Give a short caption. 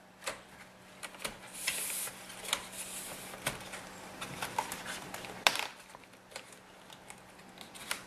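Plastic screen bezel of an HP G60 laptop being pried off its clips: irregular sharp clicks and snaps of plastic, with handling noise between them.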